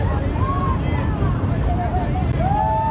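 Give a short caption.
Wind buffeting a phone microphone on a boat, under scattered shouting from a crowd heckling. Several drawn-out shouted calls.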